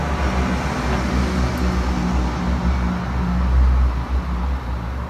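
Low rumble of a motor vehicle engine, at its loudest a little past the middle and then easing off.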